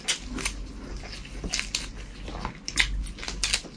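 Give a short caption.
Boiled shrimp shells cracking and crackling as they are broken apart and peeled by gloved hands, mixed with chewing, close to a clip-on microphone.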